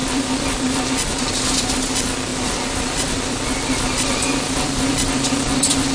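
Cabin sound of a Renault Mégane RS N4 rally car at speed on a stage: its turbocharged four-cylinder engine running at a steady high note under a constant wash of road and tyre noise, the note dropping out briefly about a second in and again near the end. A single sharp click a little before six seconds.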